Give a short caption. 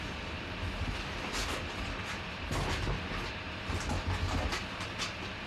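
Cardboard card boxes and packs being handled and shifted.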